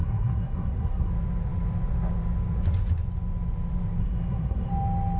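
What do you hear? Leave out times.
Steady low rumble of a Toronto subway train on Line 1, heard from inside the car.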